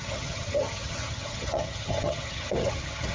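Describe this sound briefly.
Chopped onion, celery, carrot and pepper with tomato paste sizzling in a large wok-style pan while a wooden spoon stirs and scrapes through them.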